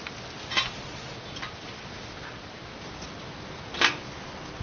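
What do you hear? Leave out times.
Twig fire crackling and snapping in a small stainless steel wood-burning stove.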